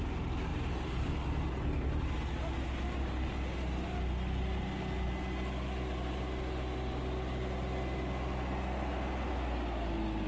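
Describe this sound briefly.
Two three-cylinder diesel tractor engines, a John Deere 5310 and a Swaraj 855, running hard under load as they pull against each other on a chain in a tug-of-war.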